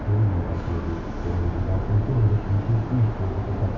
Funchal, Largo do Phelps - taxi stop
one of the taxi drivers has a tv installed in his cab. the muffled conversation you can hear comes from the tv show, low pass filtered by the body of the car. at some point the driver opens the door, the customer gets in and they take off.